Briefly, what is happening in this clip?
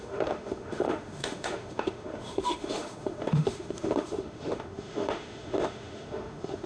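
Close crunching and chewing of a clay pot as pieces are bitten off.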